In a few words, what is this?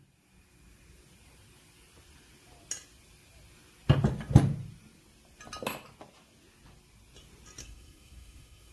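hammer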